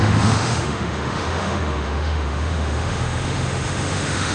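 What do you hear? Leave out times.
A bus's engine rumbling steadily.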